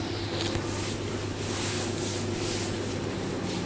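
Steady low mechanical hum, with soft rustling of handling noise on the microphone now and then.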